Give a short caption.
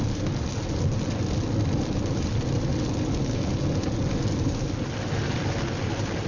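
Steady road noise inside a car driving on a wet highway: a low drone of engine and tyres with the hiss of tyres on wet pavement.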